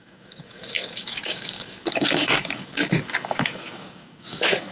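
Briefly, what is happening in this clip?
Boiled crawfish being peeled and eaten close to the microphone: shells cracking and crunching, with chewing, in irregular bursts.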